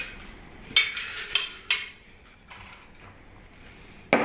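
Hand rummaging through folded paper lots in a glass jug, the slips rustling and clicking against the glass, with one louder knock about four seconds in.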